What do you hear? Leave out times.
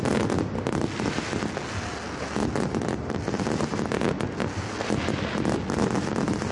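Fireworks going off in a dense, continuous barrage of bangs and crackles.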